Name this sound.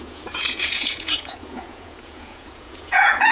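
rooster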